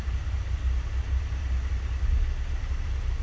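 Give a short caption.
Off-road vehicle's engine idling while stopped, a steady low rumble with no revving.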